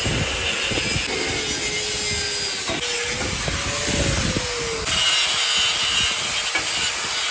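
Angle grinder with a cut-off wheel cutting through steel rectangular tubing: a continuous harsh grinding hiss over the motor's whine, which wavers in pitch as the wheel is loaded in the cut. The cutting grows brighter and louder about five seconds in.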